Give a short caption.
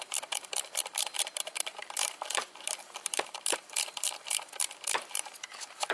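Socket ratchet clicking in quick runs as it undoes the throttle body's retaining screws, with short pauses between runs.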